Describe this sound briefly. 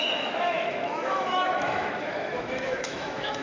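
Spectators' voices and chatter echoing in a large gym.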